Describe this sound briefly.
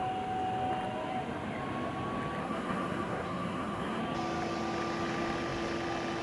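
Small fan motor of a homemade cardboard mini air conditioner running steadily, a whir with a faint hum.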